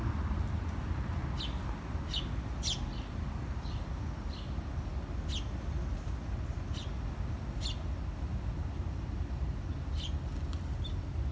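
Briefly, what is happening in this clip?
Small birds chirping.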